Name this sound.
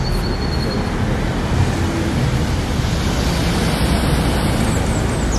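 traffic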